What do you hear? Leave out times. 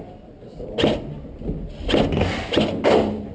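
Airsoft gunfire close by.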